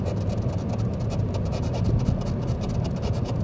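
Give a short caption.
Scratch-off lottery ticket having its coating scraped off with a pen tip in quick, repeated strokes.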